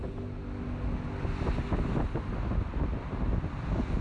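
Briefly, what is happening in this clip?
Wind buffeting the phone's microphone over a steady low rumble of passing road traffic.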